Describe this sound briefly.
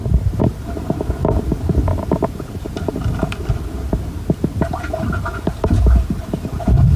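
Low, uneven rumbling of wind and handling noise on the microphone aboard a small fishing boat, with scattered sharp clicks and knocks.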